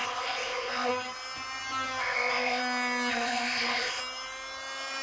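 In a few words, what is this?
power sander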